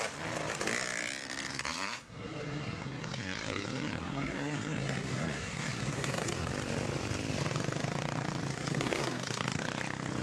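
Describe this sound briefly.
Enduro dirt bike engines revving as the bikes ride past one after another on a grass and dirt track, their engine note rising and falling.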